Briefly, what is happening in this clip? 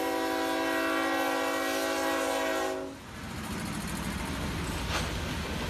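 Diesel freight locomotive's multi-tone air horn sounding about six blasts over the low rumble of its engine, the last blast the longest and loudest: the warning signal for a grade crossing.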